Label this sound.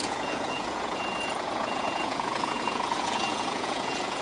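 reversing alarm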